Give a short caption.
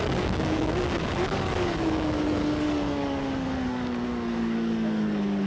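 Kawasaki ZX-10R superbike's inline-four engine running hard at high revs, with wind rushing past.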